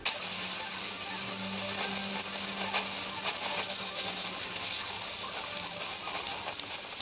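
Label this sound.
welding torch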